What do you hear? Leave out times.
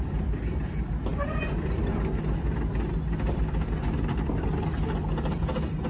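Passenger coaches rolling slowly past on the rails, a steady rumble over the low, even drone of a diesel locomotive.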